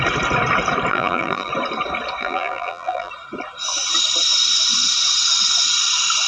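A scuba diver breathing through a regulator underwater. For about three seconds exhaled bubbles rumble and gurgle, then a steady hiss of an inhalation through the regulator runs for about three and a half seconds and cuts off sharply.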